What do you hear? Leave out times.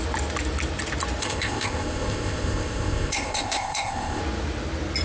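Vegetables sizzling steadily in an electric skillet.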